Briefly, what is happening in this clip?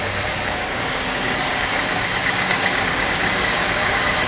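Sawmill machinery running steadily with an engine-like drone.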